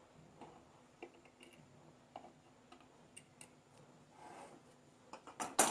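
Light metallic clicks and clinks of pliers and thin metal shim strips being handled against a small blower motor's stator and housing, with a louder, rapid metallic clatter near the end.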